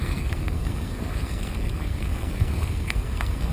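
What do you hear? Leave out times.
Water lapping and splashing against a kayak hull as it is paddled, with scattered small drips and splashes from the paddle over a steady low rumble.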